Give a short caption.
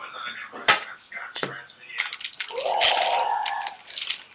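Handling of opened baseball card packs: wrappers crackling and cards sliding against one another as a stack is flipped through by hand, in irregular bursts with a few sharp clicks.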